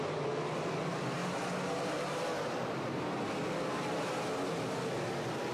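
A pack of sportsman dirt late model race cars with V8 engines, racing together at speed. Their engines blend into a steady, loud noise with several overlapping pitches.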